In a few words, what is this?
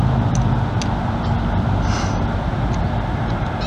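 motor rumble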